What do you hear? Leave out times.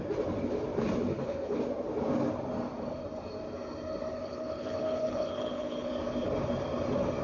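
Linear-induction-motor light metro train running at speed along its guideway, heard from inside the front car: a steady motor whine over the rumble of wheels on rail, with scattered clicks from the track.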